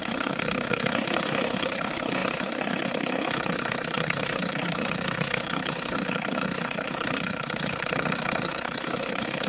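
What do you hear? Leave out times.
Small engine of a scooter tow rig running steadily under load while towing a paraglider aloft, its pitch shifting slightly a few times.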